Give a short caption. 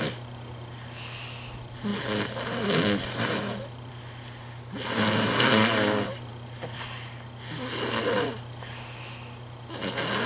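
A sleeping toddler snoring.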